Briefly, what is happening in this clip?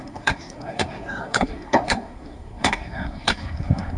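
Hand tool striking over and over.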